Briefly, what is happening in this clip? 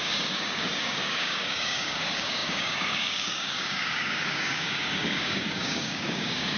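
A2 pacific steam locomotive passing at speed with its safety valves lifting, a loud steam hiss over the train noise. Its Mk1 and Mk2 coaches follow with a rumble and clatter of wheels over the rail joints.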